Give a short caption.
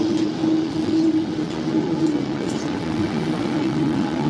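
Diesel switcher locomotive hauling a string of locomotives slowly past, with a steady engine drone and wheels rolling on the rails.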